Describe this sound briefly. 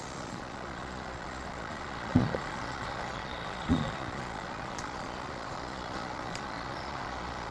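Small diesel shunting locomotive idling steadily.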